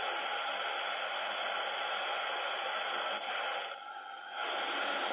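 Philips RR-498 boombox radio giving steady static hiss between stations while it is tuned, briefly quieter about three and a half seconds in.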